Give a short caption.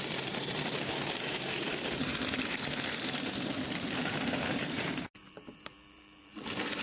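Model J50 tank locomotive's small electric motor whirring, with its wheels rumbling on the rails, in several loud runs that start and stop with quieter gaps between.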